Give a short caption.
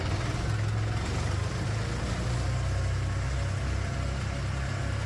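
Old tractor's engine running steadily with a deep, even drone.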